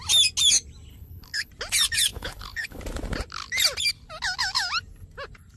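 Caged parakeets squawking and chattering in short, sliding calls, with a quick run of repeated wavering notes about four and a half seconds in. A brief rustle comes midway.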